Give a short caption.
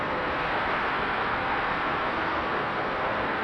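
Onboard sound of a radio-controlled Cessna 188 model in flight: a loud, steady rush of propeller and wind noise with a faint steady motor tone.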